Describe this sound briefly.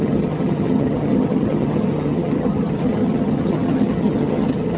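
Steady engine and airflow noise inside a Boeing 737 passenger cabin on final approach, with a steady low hum and a fainter higher tone running through it.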